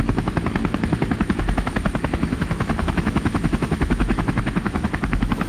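Helicopter rotor blades beating in a rapid, even rhythm over a low, steady drone.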